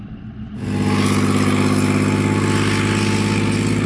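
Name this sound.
helicopter, tracked vehicle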